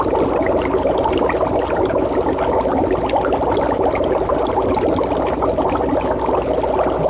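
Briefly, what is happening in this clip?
Dry ice bubbling in water, a steady churning fizz of fine bubbles as the frozen carbon dioxide turns to gas.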